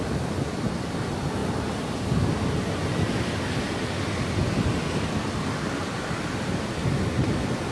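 Wind buffeting the camera microphone: a steady rushing noise with uneven low gusts.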